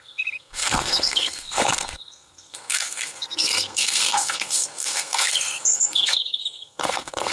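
Small birds chirping in short calls, over stretches of rough scraping as a small trowel spreads wet mortar along a row of miniature bricks.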